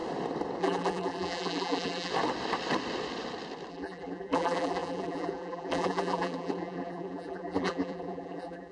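Aerial fireworks display: shells bursting with sharp bangs about every one to two seconds, the loudest about four and a half seconds in, over a continuous dense crackle.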